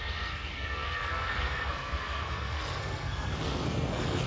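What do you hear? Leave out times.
Jet engines of a British Airways Airbus A320-family airliner running at high power on the runway.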